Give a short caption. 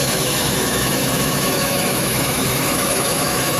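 JET bandsaw ripping a wooden hatchet-handle blank lengthwise, a steady motor hum under the hiss of the blade cutting through the wood.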